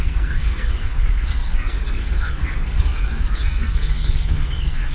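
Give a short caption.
A flock of small birds chirping and twittering together in a dense, continuous chorus of quick, high, down-slurred notes, over a low steady rumble.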